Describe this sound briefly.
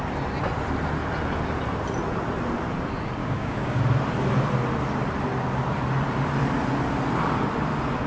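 Distant city traffic.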